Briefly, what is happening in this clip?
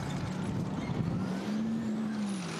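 T-72B3 tank's V-12 diesel engine running hard as the tank drives over rough ground.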